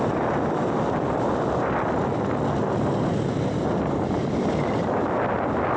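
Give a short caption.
Steady rush of wind on the microphone of a moving two-wheeler at road speed, with the machine's engine humming faintly underneath.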